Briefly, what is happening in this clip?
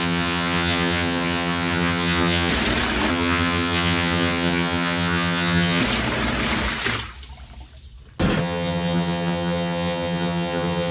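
Whirlpool pump of an American Standard jetted tub running, its jets churning the filled tub's water, during a test run after installation.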